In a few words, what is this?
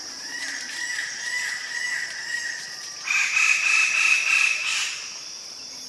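birds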